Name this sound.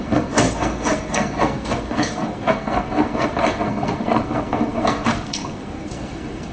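screwdriver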